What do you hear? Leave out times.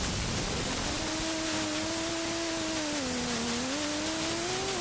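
Loud, even hiss like radio static.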